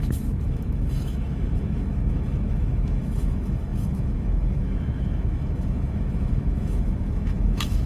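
Steady low rumble of a car driving, heard from inside the cabin, with a couple of faint brief ticks.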